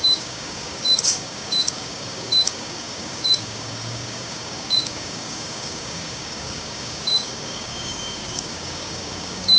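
Short high key-press beeps from the Canon imageRUNNER ADVANCE C2220i's touch-panel as a stylus taps its on-screen buttons, about eight at an uneven pace, over a steady background hiss.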